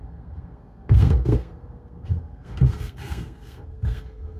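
Several thumps and knocks of someone coming into the room, as of a door and footsteps. There is a loud cluster about a second in, a sharp knock a little before the middle's end, and a last thud near the end.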